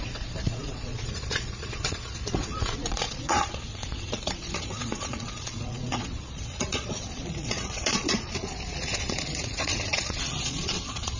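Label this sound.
frying fish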